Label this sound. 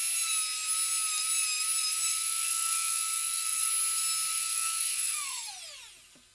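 trim router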